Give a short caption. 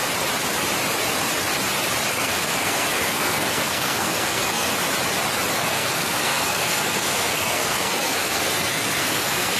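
Shallow water rushing and foaming over a concrete spillway, making a steady, even noise with no let-up.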